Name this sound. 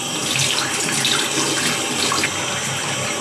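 faucet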